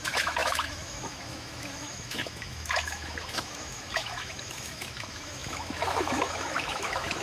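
Hands splashing in shallow stream water, a few short splashes over steady trickling, with a longer stretch of splashing about six seconds in.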